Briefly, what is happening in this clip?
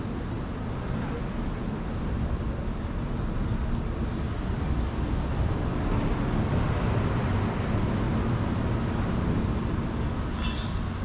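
Street traffic.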